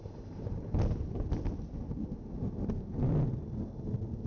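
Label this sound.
thunder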